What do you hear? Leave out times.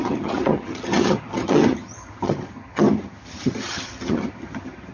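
Black plastic battery-box cover on a Scania 112 truck being worked back into place by hand: a series of irregular knocks, scrapes and clicks.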